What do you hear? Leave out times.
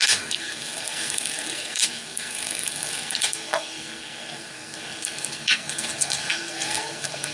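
Small knife-handle parts being handled on a wooden workbench: a scattering of sharp clicks and taps as wooden handle scales and brass pieces are picked up and set down, with soft cloth rubbing between them.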